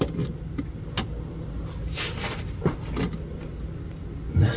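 A few light clinks and knocks of hand tools being handled and set down on a concrete floor, with a louder knock near the end.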